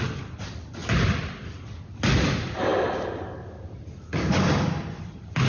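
Four dull thumps at uneven intervals, each trailing off in the echo of a large sports hall.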